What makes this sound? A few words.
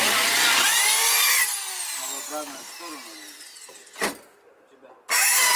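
power saw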